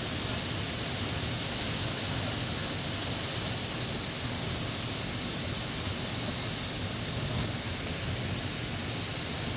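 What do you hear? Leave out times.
Steady noise of heavy rain and the bus running, heard from inside the cab.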